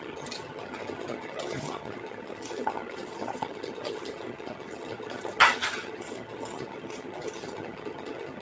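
Knife cutting an onion on a plastic plate: light, scattered taps and scrapes over a steady low hum, with one sharper knock a little past halfway.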